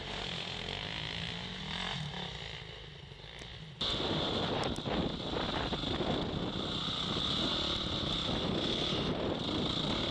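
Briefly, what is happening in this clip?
Off-road dirt bike engine running hard under throttle over rough ground, with frequent knocks.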